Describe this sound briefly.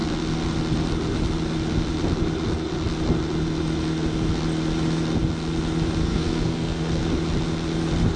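Suzuki Hayabusa's inline-four engine running steadily while cruising, heard close up from the fairing with wind and road noise.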